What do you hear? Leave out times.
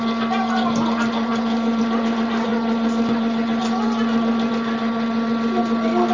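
A steady electrical hum from a running motor or appliance, holding one low pitch with higher tones above it.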